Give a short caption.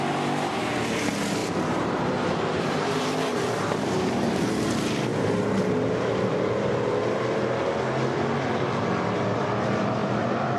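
Hobby stock dirt-track race cars running at racing speed, their engines rising and falling in pitch again and again as they circle the oval.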